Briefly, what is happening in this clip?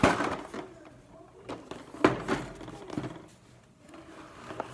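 A cardboard model-kit box being moved, set down and opened by hand on a table: several bursts of rustling and scraping, each with a sharp knock or thud.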